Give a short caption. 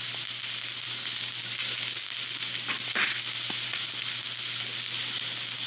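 Thick block of marbled beef searing on a hot ridged iron griddle plate: a steady high sizzle with frequent sharp crackles and spits of fat.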